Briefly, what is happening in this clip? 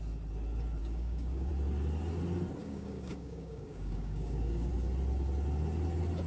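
A road vehicle's engine heard from inside the cab while driving.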